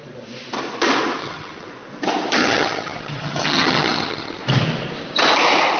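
Squash rally: the ball is struck by rackets and slaps off the court walls. Sharp hits come every second or so, mostly in quick pairs, and each rings on in the court's echo.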